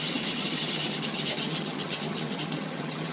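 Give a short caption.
Soft rustling and rubbing of a paper note and the salt gun's plastic salt reservoir being handled.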